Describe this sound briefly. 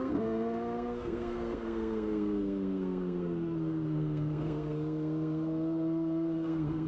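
BMW S1000XR's inline-four engine running under way.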